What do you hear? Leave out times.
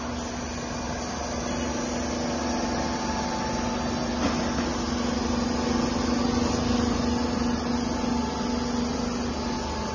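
Truck-mounted road-washing machine running: a steady engine and pump hum over the hiss of water jetting from the rear spray bar onto the road.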